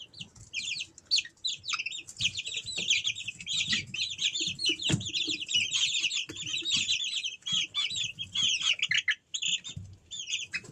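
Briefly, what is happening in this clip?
A brood of month-old Easter Egger chicks cheeping together.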